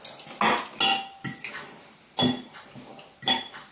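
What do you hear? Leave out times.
Forks clinking and scraping on ceramic dinner plates during a meal: scattered short clicks.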